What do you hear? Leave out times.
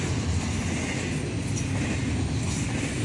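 Double-stack container well cars of a long intermodal freight train rolling past at trackside: the steady, loud running noise of steel wheels on the rails, unbroken throughout.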